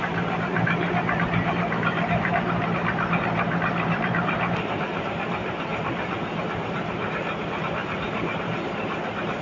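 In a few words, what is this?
sawmill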